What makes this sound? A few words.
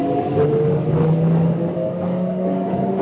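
electric train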